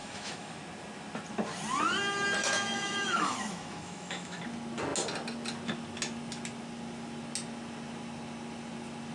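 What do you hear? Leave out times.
Litton automated glass lathe running through its cycle after a bend.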